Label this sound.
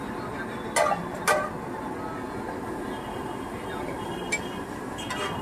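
cookware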